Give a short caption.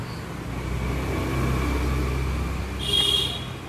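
Orange-and-white domestic cat meowing a few times while its back is patted.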